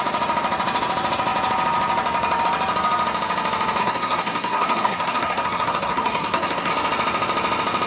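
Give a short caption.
Hydraulic breaker hammer on a Caterpillar 420E backhoe loader pounding street pavement.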